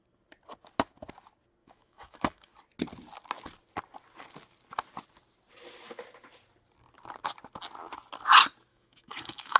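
Plastic wrap being torn and crinkled off a 2020-21 Upper Deck Allure hockey card hobby box, and its cardboard flap opened: a string of irregular crackles, rustles and taps, loudest about eight and a half seconds in.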